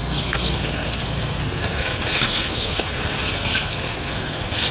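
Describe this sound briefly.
Steady high-pitched drone of insects, crickets or cicadas, with scattered short bird chirps and small clicks.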